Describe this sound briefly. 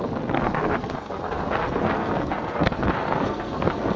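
Wind buffeting the microphone over the crunch of mountain-bike tyres rolling on a gravel road, with scattered small clicks and rattles from the rough surface.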